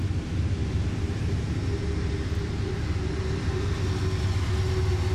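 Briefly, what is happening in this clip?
Norfolk Southern freight train with several diesel-electric locomotives approaching and passing close by. The low engine rumble grows steadily louder as the locomotives draw near.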